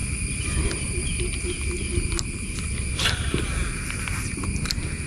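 Steady high insect chirring from the paddy field, several tones held throughout over a low rumble. Two sharp clicks stand out, about two and a half seconds apart, the second near the end.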